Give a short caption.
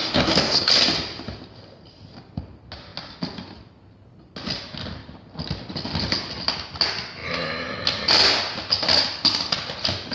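Toy dinosaur figures being handled and knocked together in a play fight: irregular bursts of scuffing and clacking.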